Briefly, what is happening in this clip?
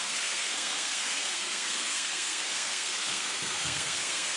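Steady rushing water noise, an even hiss with no break, with a few soft low knocks now and then.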